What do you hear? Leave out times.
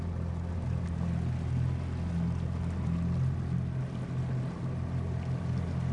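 A 30 hp outboard motor running steadily with the boat under way, with water rushing along the hull.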